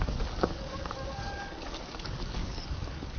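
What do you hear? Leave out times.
Mountain bike riding down a rocky dirt trail: tyres rolling over dirt and stones and the bike rattling over bumps, under a steady low rumble.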